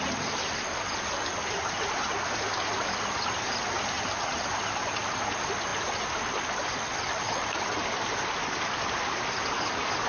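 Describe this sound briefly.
Floodwater of a swollen river rushing past in a steady, even wash of noise.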